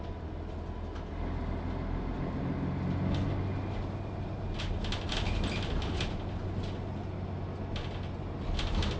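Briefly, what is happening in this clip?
Setra S 415 NF city bus on the move, its diesel engine running with the pitch shifting as it speeds up and slows.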